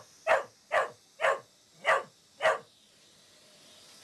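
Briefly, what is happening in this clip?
A spaniel barking at a moving robot vacuum cleaner.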